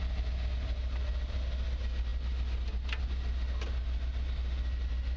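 The truck's 350 cubic-inch Chevy small-block V8 crate engine idling steadily, heard from inside the cab. Two short clicks a little past halfway as the glove box is opened.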